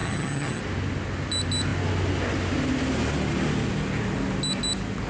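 Touch control panel of a Changhong side-by-side refrigerator beeping as its buttons are pressed: a quick double beep about a second in and another about four seconds in, over a steady low background rumble.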